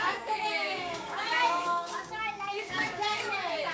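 Children's voices, excited overlapping chatter and exclamations with no clear words.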